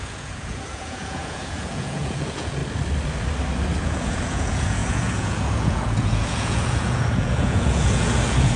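Low diesel engine rumble from an approaching TasRail TR class locomotive, growing steadily louder, mixed with road traffic passing close by and wind on the microphone. Tyre hiss rises over the last few seconds as cars go past.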